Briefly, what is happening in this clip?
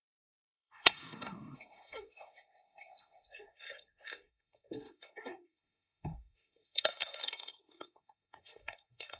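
A series of kitchen handling sounds: short clicks and taps of steel ring moulds, a tray and a bowl being handled.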